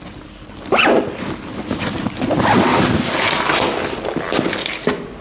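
Duffel bag being handled and lifted: a zipper-like rasp and fabric rustling that starts suddenly about a second in, with several sharp clicks in the second half.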